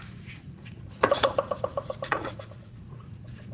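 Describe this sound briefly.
Hand tools handled on a woodworking bench: one sharp knock.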